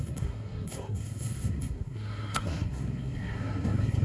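A steady low engine hum running in the background, with a few faint clicks, one about two and a half seconds in.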